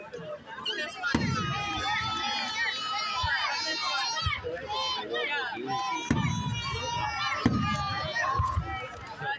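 Aerial fireworks shells bursting in a series of about six booms, with pitched sounds and voices from the watching crowd over them.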